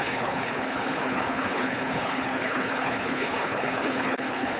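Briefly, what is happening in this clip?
Vertical milling machine running steadily with an end mill cutting clearance into a metal part, a constant machining hum with a steady tone throughout.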